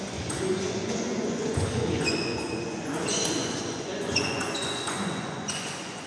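Table tennis balls clicking sharply on tables and bats, scattered and irregular, about once a second, over a murmur of voices in the hall, with a louder ball strike at the very end.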